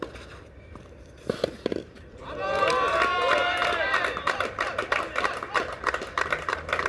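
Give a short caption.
Tennis ball struck by rackets in a rally, a few sharp hits.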